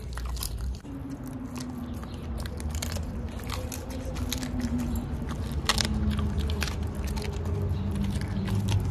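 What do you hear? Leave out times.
Husky chewing chicken backs, the bones cracking in sharp, irregular crunches.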